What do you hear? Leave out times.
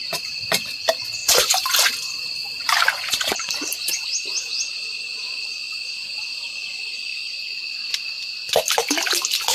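A steady, high insect drone, broken again and again by short rustles and crackles of leaves and twigs as figs are picked from the branches and someone pushes through undergrowth.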